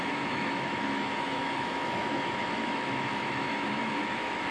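MakerGear M2 3D printer printing in PLA: its stepper motors give short tones that shift in pitch with each move of the print head and bed, over a steady high hum.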